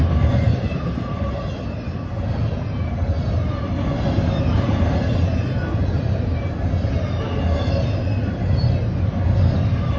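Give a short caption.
Locomotive air horn sounding at a grade crossing.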